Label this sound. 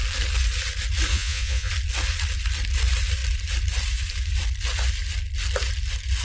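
plastic bag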